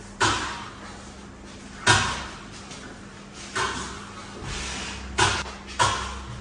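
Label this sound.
trowel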